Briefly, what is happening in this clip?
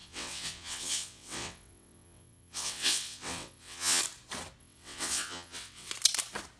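Thick white slime with dark specks being squeezed, poked and pulled apart by hand, giving irregular bursts of crackling and tearing.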